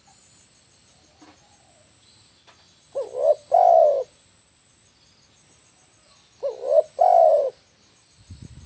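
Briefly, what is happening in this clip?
Spotted dove (tekukur) cooing.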